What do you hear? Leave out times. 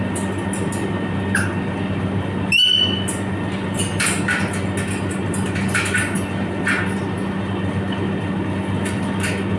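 Parrots giving short, loud, rising whistled calls, about six spread out at irregular gaps with a few fainter ones between, over a steady low hum.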